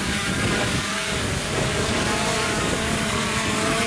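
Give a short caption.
Small folding quadcopter drone lifting off the ground and hovering, its propellers making a steady buzzing whine.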